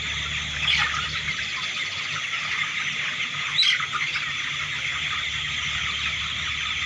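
A large flock of young broiler chickens chirping continuously, a dense steady chorus of overlapping peeps, with two louder calls standing out about a half and three and a half seconds in.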